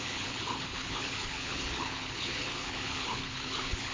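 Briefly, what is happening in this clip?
Direct-to-garment T-shirt printer printing.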